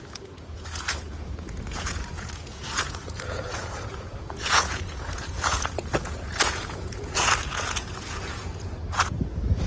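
Footsteps crunching on dry leaf litter and undergrowth, about one step a second, faint.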